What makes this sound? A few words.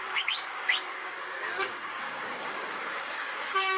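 air horn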